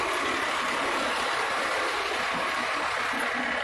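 Fire engine's diesel engine running close by, a loud, steady mechanical rush with no change in pitch.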